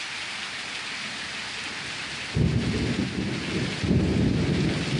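Heavy rain falling steadily. About two and a half seconds in, a loud, deep rumble of thunder breaks in and rolls on, swelling again a second and a half later.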